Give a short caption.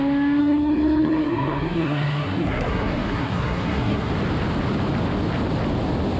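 Drag race car's engine heard from inside the cockpit during a run, loud. Its pitch holds steady in stretches, dips sharply and climbs again as revs change through the gears.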